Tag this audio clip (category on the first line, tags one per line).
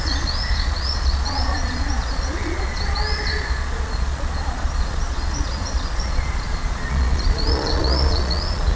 Soundscapes > Nature
field-recording
nature
meadow
raspberry-pi
natural-soundscape
phenological-recording
alice-holt-forest
soundscape